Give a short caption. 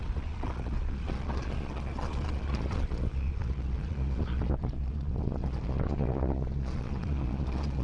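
Mountain bike riding down a dirt trail at speed: steady wind rushing over the microphone mixed with tyres rolling on dirt, and frequent short knocks and rattles as the bike goes over bumps.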